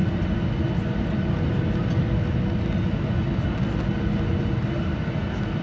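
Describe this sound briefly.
Cabin noise of a Ryanair Boeing 737-800 landing: a steady engine and airflow rumble.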